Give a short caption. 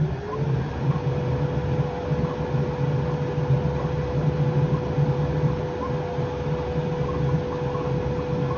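Bambu Lab P1S 3D printer running a print.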